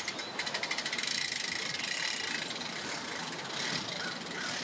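Hand-cranked boat trailer winch ratcheting, its pawl clicking rapidly as the strap winds in and draws the boat up onto the trailer.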